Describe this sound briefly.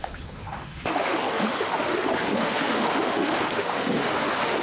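Legs wading through a shallow river, water splashing and sloshing with each stride.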